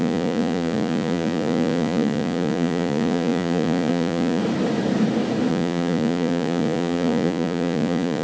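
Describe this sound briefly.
Cockpit noise of a Cessna Citation Excel twin-turbofan business jet on final approach: its engines and the airflow make an even drone, with a few steady hums and no change in power.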